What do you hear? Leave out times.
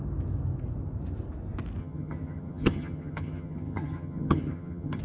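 A ball being hit against a wall again and again.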